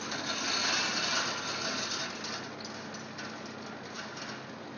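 Coffee beans rattling as they tumble in the rotating mesh drum of an electric drum coffee roaster during roasting. It is a steady mechanical rattle, louder for the first two seconds or so, then fainter.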